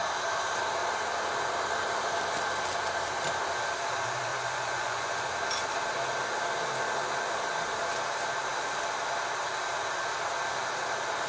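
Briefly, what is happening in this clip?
Hot oil in a wok hissing steadily as kembang goyang rosette cookies deep-fry.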